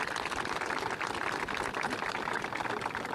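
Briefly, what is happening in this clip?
Crowd applauding.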